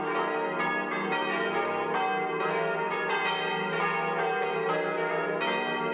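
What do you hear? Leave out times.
Church bells swung 'a slancio' (the Italian swinging style), a ring tuned to a diatonic scale on E-flat, pealing together in a steady stream of overlapping strokes with the tones ringing on between them.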